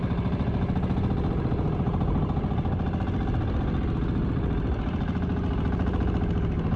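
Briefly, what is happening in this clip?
Outrigger fishing boat's engine running steadily while the boat is under way, a loud, even, knocking drone heard from on board.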